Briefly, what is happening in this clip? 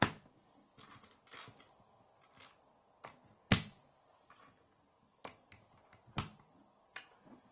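K'nex plastic pieces clicking as rods and connectors are snapped together by hand, with irregular sharp clicks and knocks of parts on a wooden table, a few much louder than the rest.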